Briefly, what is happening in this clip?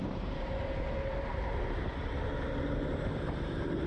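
Heavy trucks passing on a road: diesel engines running with tyre and road noise.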